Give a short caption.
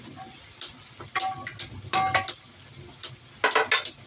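Irregular clicks, knocks and clinks of hard objects being handled, a few with a short metallic ring, over a low steady hum.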